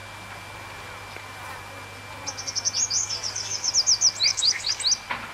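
A bird's rapid trill of short, high, sweeping notes, about seven or eight a second, lasting a few seconds and dipping lower near its end. It sounds over a faint steady thin high tone of outdoor ambience.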